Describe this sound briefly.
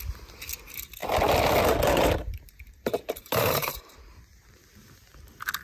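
Small die-cast toy cars handled and set down on a brick ledge: scattered light clicks and knocks.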